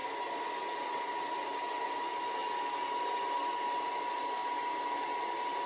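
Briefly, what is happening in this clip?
Handheld hair dryer running loud and steady, blowing air with a constant high motor whine over a rushing hiss.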